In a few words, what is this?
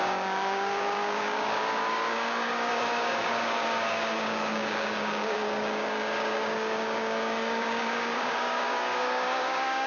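car engine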